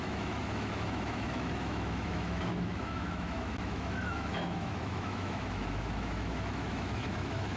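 A heavy dump truck's diesel engine runs steadily with a continuous low rumble while it tips its loaded bed.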